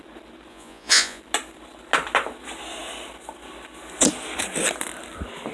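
Objects being handled and set down on a hard surface: five sharp knocks and clicks, the loudest about a second in and another strong one about four seconds in, between quieter rustling.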